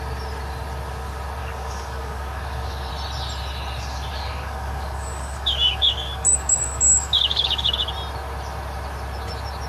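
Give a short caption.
Birds calling and chirping.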